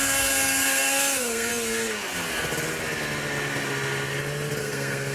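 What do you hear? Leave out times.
Engine running at high revs, held steady.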